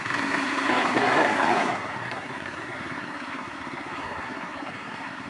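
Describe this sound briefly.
ATV engine idling.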